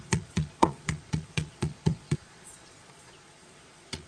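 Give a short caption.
A large kitchen knife chopping raw beef into mince on a wooden cutting board.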